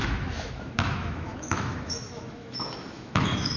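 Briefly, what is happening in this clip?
A basketball bouncing on a hardwood gym floor, with irregular sharp bounces and short high squeaks of sneakers as players run, echoing in a large gym.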